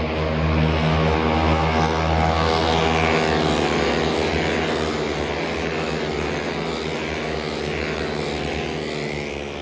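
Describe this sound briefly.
Racing motorcycles passing along a circuit's main straight one after another, their engine notes rising and falling in several swells as they go by.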